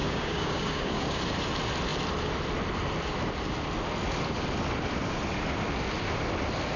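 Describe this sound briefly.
Steady loud rush of wind and wet-road noise from a motorcycle riding through rain, with its engine running underneath.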